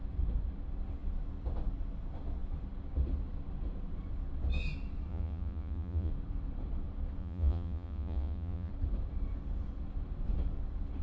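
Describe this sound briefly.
Cabin running sound of a NaGaRa 3 diesel railcar at about 58 km/h: its Nissan Diesel PF6HT03 engine drones steadily while the wheels knock over the joints of short-length rail.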